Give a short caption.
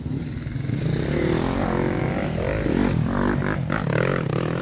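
Enduro dirt bike engines revving hard on a muddy hill climb, their pitch rising and falling with the throttle.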